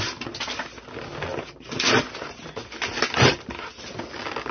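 Packaging of a boxed trading-card collection being torn open and crinkled, with three louder short rips amid steady rustling.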